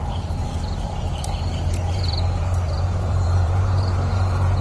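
Insects chirping in short high trills that repeat every half second or so, over a steady low hum. A few faint clicks come as the eggshell is peeled away by hand.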